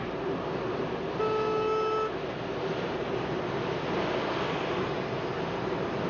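Steady road and engine noise heard inside a car's cabin at highway speed. A single steady horn blast sounds about a second in and lasts just under a second.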